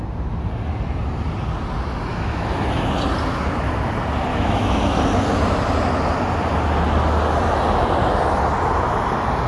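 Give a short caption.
Road traffic ambience.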